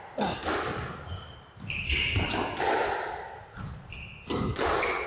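Squash rally: sharp cracks of the racket striking the ball and the ball hitting the court walls, about one a second, each ringing on in the enclosed court, with short high squeaks of court shoes on the floor in between.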